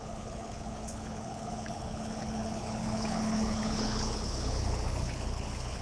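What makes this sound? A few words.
ambient noise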